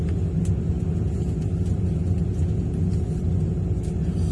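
Diesel engine of a hydraulic excavator running at a steady, even drone, with no change in speed.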